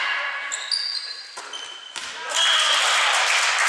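End of an indoor volleyball rally: players shouting, short high sneaker squeaks and a couple of sharp ball strikes in the first two seconds. From about two and a half seconds in, a team cheers and claps at winning the point, echoing in the sports hall.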